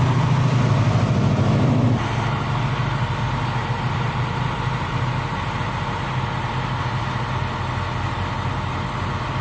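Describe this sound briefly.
Large truck engines idling steadily, the emergency vehicles and tow truck at the scene.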